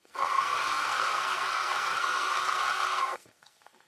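Milling machine with an end mill taking a final light cut on a small engine bearing cap: a steady whine with hiss that starts just after the beginning and stops abruptly about three and a half seconds in.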